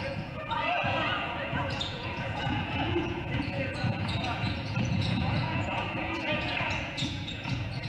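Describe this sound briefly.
A basketball dribbling and bouncing on a hardwood gym floor, with indistinct shouts and chatter from players and spectators echoing in the gym.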